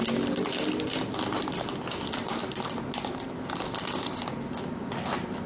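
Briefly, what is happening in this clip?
Paper and plastic packaging crinkling and rustling in the hands as a small part is unwrapped from a padded envelope, in irregular spells of dense crackling with quieter stretches between.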